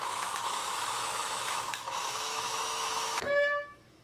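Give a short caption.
Small toy RC car's electric drive motor and plastic gears whirring steadily as the wheels spin freely off the ground.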